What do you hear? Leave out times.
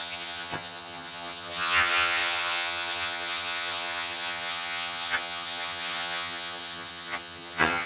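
Eggs frying in hot oil in a wok, a steady sizzle with small clicks.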